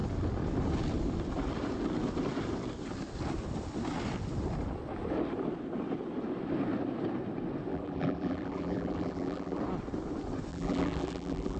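Wind buffeting the microphone over the hiss and scrape of a snowboard sliding down packed snow, with a few brief, sharper scrapes.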